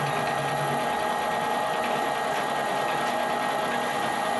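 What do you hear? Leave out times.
Metal lathe, likely a Colchester Bantam, running under power feed while a tool turns down a steel bar: a steady gear whine with a constant cutting sound.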